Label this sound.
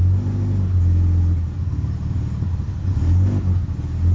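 car engine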